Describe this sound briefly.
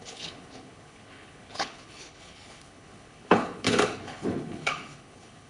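Soft handling sounds as shea butter is scooped from a flexible tub and scraped into a stainless steel pan: light crinkles and scrapes.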